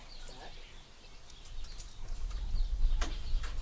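Low, gusty rumble of wind buffeting the phone's microphone, louder in the second half, with a single sharp click a little after three seconds.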